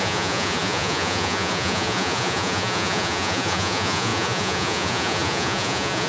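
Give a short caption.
Forest stream running over small cascades: a steady, even rush of water with no breaks or separate splashes.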